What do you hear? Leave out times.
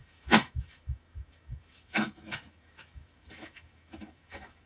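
Handling noise from a gas burner tube being worked into a metal furnace's burner port: scattered soft knocks and clicks.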